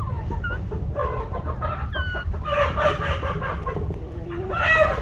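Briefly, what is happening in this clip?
A run of short animal calls.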